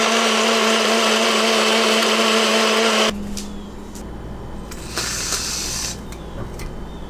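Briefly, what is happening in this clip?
Single-serve personal blender motor running steadily, blending a banana protein shake.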